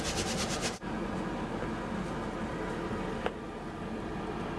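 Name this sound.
grater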